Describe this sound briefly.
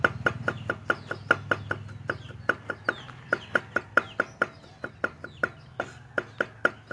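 Cleaver chopping peeled garlic on a thick wooden chopping block.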